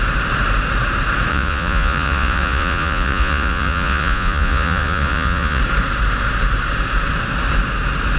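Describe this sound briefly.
Steady wind rush over a helmet-mounted camera with a motorcycle's engine and tyre noise underneath, riding at a constant speed: a loud, unchanging rush with a deep low rumble.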